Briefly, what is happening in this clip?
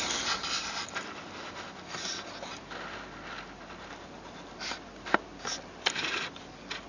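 Handling noise from fingers on the camera: irregular scratching and scraping close to the microphone, with a few sharp clicks.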